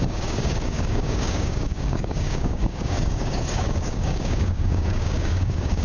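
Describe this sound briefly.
Loaded double-stack intermodal well cars rolling past close by: a steady, loud noise of steel wheels running on the rails.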